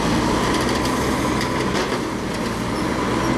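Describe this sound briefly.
Mack LE refuse truck's engine running steadily while its Amrep automated side-loader arm lifts a recycling cart, dumps it into the hopper and lowers it back to the curb. A few sharp knocks from the cart and arm are heard along the way.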